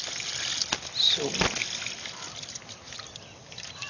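Water trickling and sloshing from a wet hand net holding small aquarium fish just lifted from a tank, with a click about a second in and a short swooping sound about one and a half seconds in.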